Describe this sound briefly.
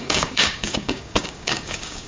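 A deck of oracle cards being shuffled by hand: many soft, irregular clicks of card edges slipping against each other.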